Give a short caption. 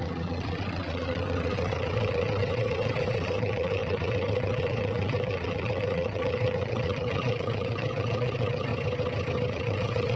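JCB 3DX backhoe loader's diesel engine running.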